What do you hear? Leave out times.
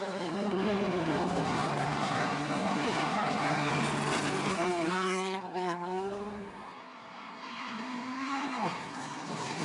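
Volkswagen Polo R WRC rally cars' 1.6-litre turbocharged four-cylinder engines revving hard at flat-out pace, the pitch rising and falling quickly through gear changes, over several passes in a row, with gravel and tyres scrabbling on the loose surface.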